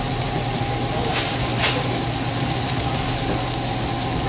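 Steady low machine hum of a commercial kitchen with an even hiss over it, the equipment running around a gas range and flat-top griddle. A brief light knock just under two seconds in.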